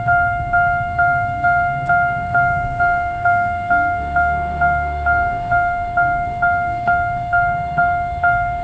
Deyang Rd., Jiaoxi Township - in the Railway level crossing
Near the railroad tracks, Trains traveling through, Traffic Sound, Railway level crossing
Zoom H6 MS+ Rode NT4
Yilan County, Taiwan